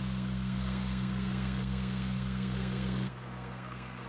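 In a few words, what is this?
pump engine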